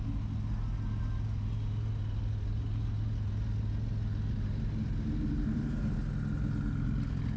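A car engine running steadily at idle with a low exhaust rumble.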